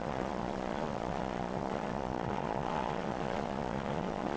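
Steady rush of whitewater rapids mixed with wind noise on the microphone, under a constant low hum.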